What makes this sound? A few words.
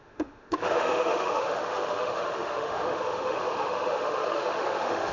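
coffee grinder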